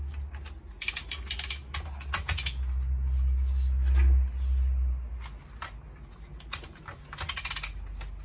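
Ratchet wrench clicking in quick runs as the cylinder head nuts of a 250 cc ATV engine are run down, with a low rumble in the middle that is the loudest part.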